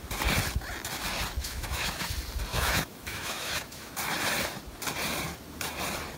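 A plastic frisbee scraping and chipping into hard, sintered snow in repeated short strokes, roughly one or two a second, digging out an entrance hole. The snow has set into a tough crust.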